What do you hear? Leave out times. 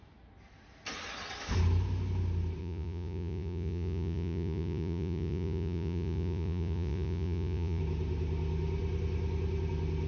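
GMC Sierra AT4 pickup with a Gibson aftermarket exhaust starting up.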